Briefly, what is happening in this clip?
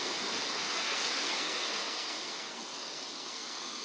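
Surf washing on the beach, a steady rushing hiss.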